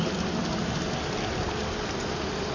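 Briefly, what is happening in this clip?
Garden-scale model trains running on outdoor track: a steady rolling hiss with faint fine clicking.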